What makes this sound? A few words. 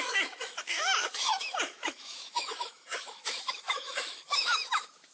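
laughter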